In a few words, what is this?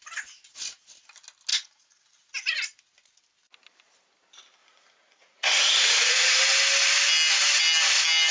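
angle grinder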